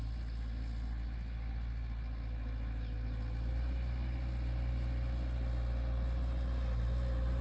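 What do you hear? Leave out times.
Volvo L35B compact wheel loader's diesel engine running steadily as the loader drives across the grass toward the listener, growing gradually louder as it comes closer.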